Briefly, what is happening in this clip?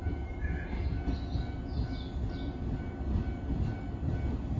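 JR East 189 series electric train pulling into the station at low speed, its low rumble slowly growing louder as it approaches.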